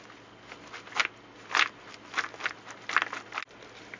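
Coated Rice Chex cereal pieces rustling and crunching against each other in a bowl as they are tossed in a powdered sugar and cake-mix coating, in several irregular scratchy bursts.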